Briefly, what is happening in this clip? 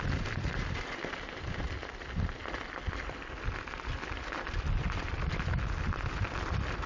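Bicycle rolling along a gravel road, its tyres crunching and crackling over loose stones, with wind rumbling unevenly on the microphone.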